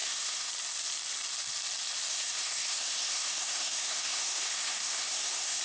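Thin slices of streaky pork fat sizzling steadily in a non-stick frying pan with no oil added, rendering in their own fat. A fork turns the slices over.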